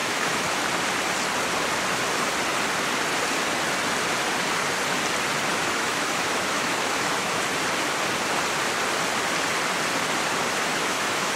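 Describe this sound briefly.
Fast-flowing River Etive running shallow over stones.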